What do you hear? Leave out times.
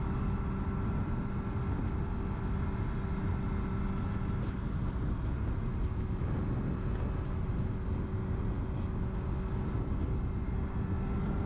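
Kawasaki Ninja ZX-6R's inline-four engine running steadily on the move, with heavy wind noise.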